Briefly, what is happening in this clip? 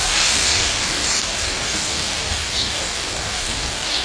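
Steady, even hiss with a few brief high chirps scattered through it.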